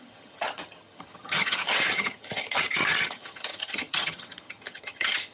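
Thin laser-cut MDF parts being handled and shuffled against each other: irregular wooden clacks and scrapes, with a longer scraping rustle about one and a half seconds in and sharp clacks near the middle and end.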